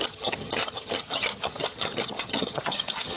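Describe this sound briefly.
Close-miked cracking and crunching of small whole spicy crabs' shells as they are pulled apart by hand and bitten, many sharp cracks in quick succession.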